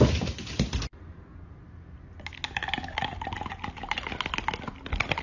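A dog's claws clattering in rapid clicks on a hard wooden floor, cut off abruptly about half a second in. After a short lull, a long run of rapid clicks and crunches as a dog chews something close up.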